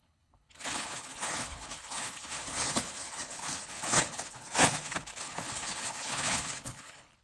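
Clear plastic bag crinkling and rustling as a microfiber spin-mop head is pulled out of it by hand. It starts about half a second in and stops shortly before the end.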